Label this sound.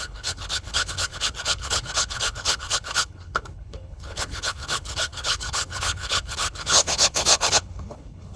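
grater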